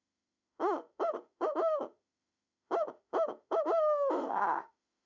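H&S Strut owl mouth call blown in the barred owl's 'who cooks for you, who cooks for you all' cadence, a locator hoot meant to make roosted turkeys shock-gobble. Two phrases of hoots, each a couple of short notes and then a longer falling one; the second phrase ends in a throaty, gargled 'all'.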